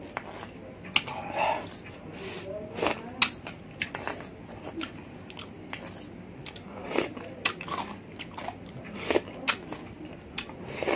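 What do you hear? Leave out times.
Close-up eating sounds of a person sipping spicy broth from a wooden spoon: irregular wet mouth clicks and smacks with short sips, and the spoon scooping in a stone mortar.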